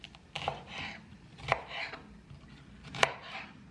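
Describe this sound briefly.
A kitchen knife chopping red bell pepper on a wooden cutting board.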